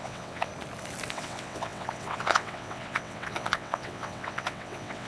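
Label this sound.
food pouch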